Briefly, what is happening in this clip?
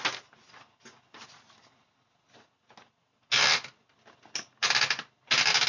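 Olympia SGE 35 electric typewriter. For about the first two-thirds come scattered single clicks and clunks as paper is fed in and the carriage is set.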